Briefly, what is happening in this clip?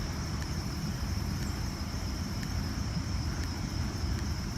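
Insects calling.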